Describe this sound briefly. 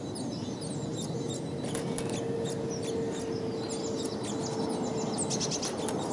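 Small garden songbirds chirping and calling in quick, high notes over a steady outdoor background hiss.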